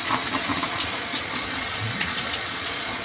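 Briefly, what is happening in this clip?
Water running steadily through a steam boiler's piping during skimming, a constant hiss like an open tap.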